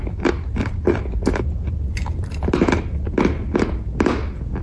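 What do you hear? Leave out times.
Close-miked chewing of a bitten-off chunk of white chalk.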